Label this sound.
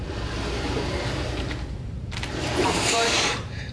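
grunting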